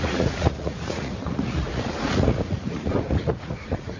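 Strong wind rushing and buffeting the microphone in loud, uneven gusts, easing a little near the end.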